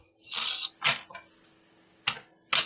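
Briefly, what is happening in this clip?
A deck of oracle cards shuffled by hand.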